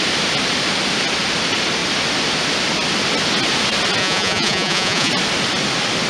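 Strong storm wind blowing through the forest canopy: a steady rushing of leaves and branches.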